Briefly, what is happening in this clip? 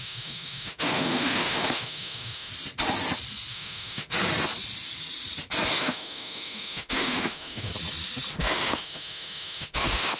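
CNC plasma cutter's arc hissing as it cuts aluminum sheet.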